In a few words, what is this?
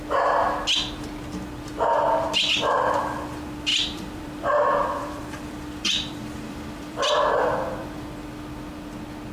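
animal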